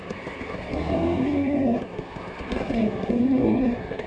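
Off-road racing dirt bike engine revving in surges as the throttle is worked, its pitch climbing in each burst, with louder revs about a second in and again around three seconds.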